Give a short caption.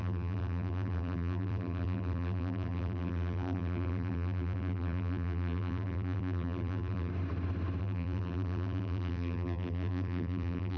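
A 1969 Camaro's 509-cubic-inch big-block V8, fed by dual Holley Dominator carburettors, idling loudly.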